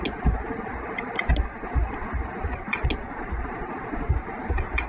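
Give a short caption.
Computer mouse clicking.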